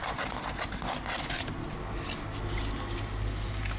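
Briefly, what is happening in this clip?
Paper instruction leaflets rustling as they are handled and shuffled by hand.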